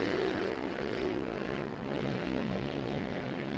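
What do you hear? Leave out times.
Two racing quad bikes' engines running hard around a dirt speedway oval, their pitch rising and falling over and over as the riders accelerate and back off.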